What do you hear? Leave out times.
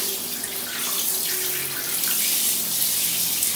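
Water running steadily into a bathtub from the tap as the bath is filled, a constant rushing hiss.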